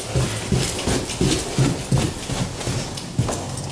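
Footsteps walking down a flight of indoor stairs, an even run of soft footfalls about three a second.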